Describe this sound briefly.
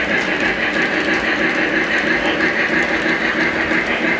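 O-gauge model train, a Lionel Santa Fe 3751 steam locomotive pulling streamlined passenger cars, running steadily on three-rail track.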